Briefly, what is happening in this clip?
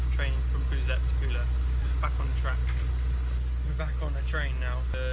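Voices talking over the steady low rumble of a train, heard from inside the carriage.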